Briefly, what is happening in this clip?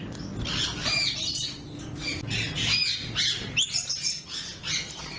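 Many caged parrots squawking and chirping together, a dense run of short high calls that rise and fall in quick succession.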